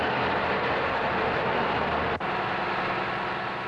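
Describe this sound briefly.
Cummins KTA2300 turbocharged, aftercooled V12 diesel engine running steadily.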